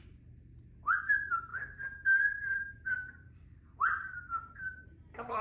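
Congo African grey parrot whistling two phrases of clear notes, each starting with a quick upward slide and then holding a steady pitch. A short raspy call follows near the end.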